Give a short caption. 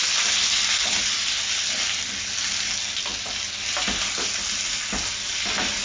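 Chopped courgettes sizzling sharply in a frying pan over a high gas flame, stirred and tossed with two wooden spoons that now and then knock and scrape against the pan.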